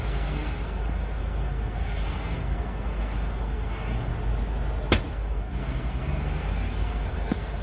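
Steady outdoor street noise, a low rumble with hiss, near a road blocked by burning cars. A single sharp crack stands out about five seconds in, with a few fainter clicks.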